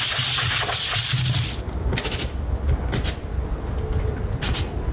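Air-powered tool on a compressor hose running with a steady hiss as it drives the subwoofer's mounting screws. About one and a half seconds in, this gives way to about five short bursts from a cordless impact driver.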